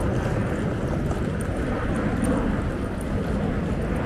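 Steady outdoor street ambience: a continuous low rumble with faint scattered ticks.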